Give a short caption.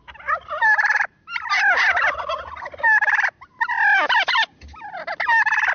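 Domestic turkey toms gobbling.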